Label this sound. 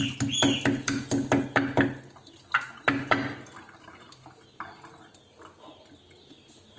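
pestle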